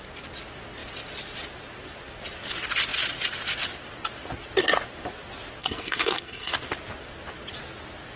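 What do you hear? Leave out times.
Small clicks and taps of knife-handle parts and brass pins being handled and set down on a paper-covered workbench.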